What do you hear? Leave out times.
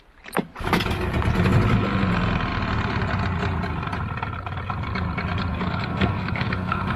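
Boat motor being pull-started.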